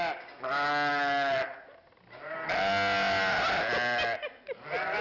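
Sheep bleating loudly at close range: one call ends just after the start, then three more long, wavering bleats follow, the third the longest.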